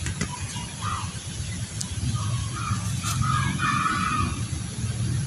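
Outdoor ambience: a steady low rumble, with a few faint short chirps about a second in and again around three to four seconds in.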